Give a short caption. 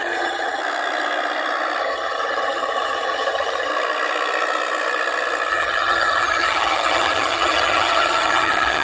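Massey Ferguson tractor on steel tracks working through paddy mud: the engine runs steadily under load over a continuous clatter and rattle of the track cleats and running gear.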